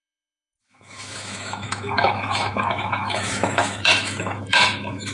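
A metal utensil stirring a thick spice marinade paste in a ceramic bowl. Starting about a second in, it scrapes and clinks against the bowl, with three sharp clinks in the last second and a half.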